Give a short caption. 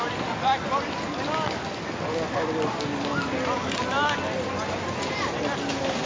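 Scattered distant shouts and calls from players and sideline across an open soccer field, over a steady outdoor background.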